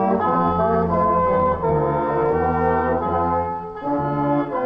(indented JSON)
{
  "title": "Speeches and Brass Band Bad Orb Part 2 - 2018 Gedenken an das Progrom 1938 Teil 2",
  "date": "2018-11-09 18:25:00",
  "description": "Brass band and speeches in front of the former synagoge to commemorate the progrom in 1938 that expelled the jews from the small town Bad Orb, this year with a reflection on the World War One. Part two.\nRecorded with DR-44WL.",
  "latitude": "50.23",
  "longitude": "9.35",
  "altitude": "177",
  "timezone": "Europe/Berlin"
}